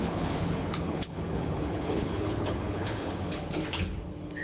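1998 KONE elevator's car doors sliding shut, with several sharp clicks and knocks from the door mechanism over a steady low hum.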